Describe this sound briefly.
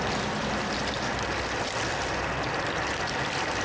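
Freight train of hopper wagons behind a Class 185 electric locomotive running along the track: a steady rumble that grows gradually louder.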